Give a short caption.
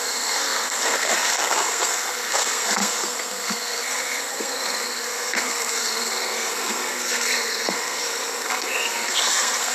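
Honey bees buzzing in a steady hum around an open hive, with a few sharp clicks and knocks of the hive tool and wooden frames against the box.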